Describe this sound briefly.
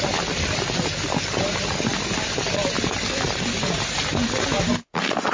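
Outdoor ambience in wet, snowy weather: a steady hiss with many scattered small crackles and taps.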